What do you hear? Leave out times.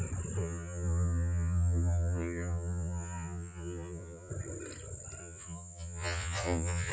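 Steady high-pitched insect drone over a low rumble of wind on the microphone.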